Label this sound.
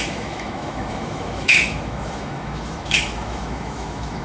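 plant snipping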